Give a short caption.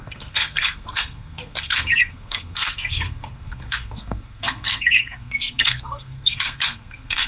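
Budgerigar chattering: a long string of short, high chirps and squeaky calls, some in quick runs, with brief pauses between.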